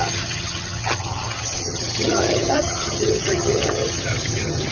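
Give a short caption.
Garden hose spraying water onto a wet tie-dyed cotton onesie in a plastic tray, rinsing out the dye.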